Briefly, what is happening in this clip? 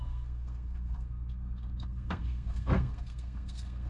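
Stationary electric train at the platform.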